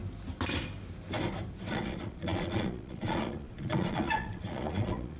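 Boiler's automatic air vent being unscrewed by hand, its threads rasping and rubbing in short irregular strokes, with one sharp click about half a second in.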